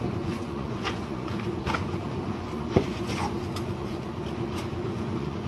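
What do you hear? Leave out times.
Scattered scraping and a few sharp taps of a steel trowel on mortar and red bricks as a brick wall is laid, over a steady low hum.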